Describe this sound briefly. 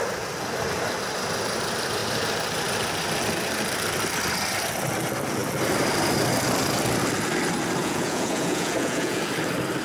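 Aster Gauge 1 live-steam model of a GWR pannier tank locomotive running with its coaches: steady steam exhaust and the rumble of wheels on the track.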